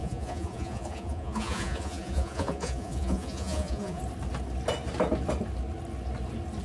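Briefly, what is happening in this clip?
Kitchen tap running into the sink during hand dish-washing, with a few sharp clinks of dishes being handled.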